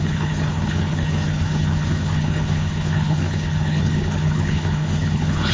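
Steady low electrical hum with a faint hiss, the background noise of the recording setup, holding unchanged. A short hiss comes just before the end.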